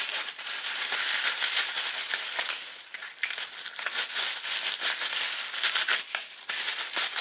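Tissue paper crinkling and rustling as a wrapped item is unwrapped by hand, a busy run of crackles with brief lulls about two and a half seconds in and again just after six.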